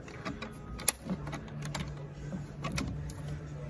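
A boat's fiberglass anchor-locker hatch being unlatched and lifted by hand: scattered clicks and knocks, with a sharp click near the end, over a steady low hum.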